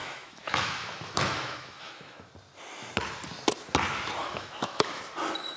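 Basketball dribbled on a hardwood court, sharp bounces about once a second at an uneven pace, each one echoing.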